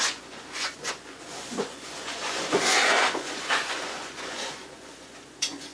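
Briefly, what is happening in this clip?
Metal parts of a Shopsmith lathe tool rest being handled and fitted: irregular clicks, clinks and short scrapes.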